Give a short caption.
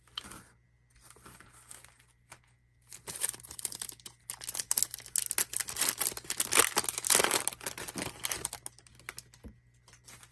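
Panini NBA Hoops trading-card pack wrapper being torn open and crinkled in two long stretches of crackling.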